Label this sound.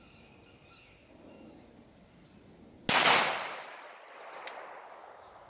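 pistol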